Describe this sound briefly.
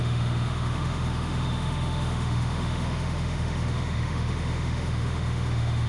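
2009 BMW K1300S motorcycle's inline four-cylinder engine idling steadily, with no revs.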